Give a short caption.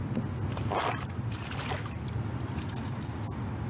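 Steady low outdoor rumble at the water's edge with faint water sloshing.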